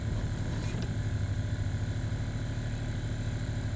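A steady low hum runs throughout, and about a second in there is a faint scrape of a flat file drawn along the top of a chainsaw bar's rails to dress them flat.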